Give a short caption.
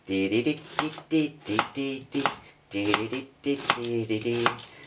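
A knife chopping an onion on a wooden cutting board.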